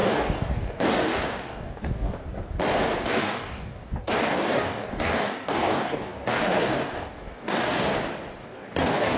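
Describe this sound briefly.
Broekhoff Crown Collection "Brocade Wave" fireworks cake, 16 shots from 20 mm tubes, firing.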